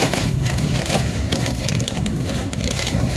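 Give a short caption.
Plastic bag of dried pinto beans crinkling and crackling irregularly as it is handled and turned over.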